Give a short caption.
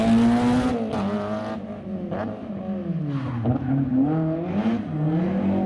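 Historic rally car engines revving hard through a stage, the pitch climbing and dropping again and again as the drivers lift off, brake and change gear for the corners.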